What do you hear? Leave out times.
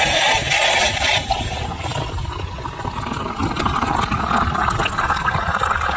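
Hot water poured from a cooking pot into a metal cup of hot chocolate.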